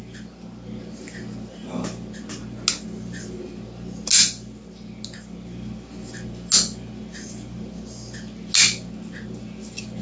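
Bestech Thorn folding knife flipped open with its flipper tab three times. Each time the blade snaps into the locked-open position with a sharp click, the snaps about two seconds apart. Fainter clicks come in between as the blade is folded shut.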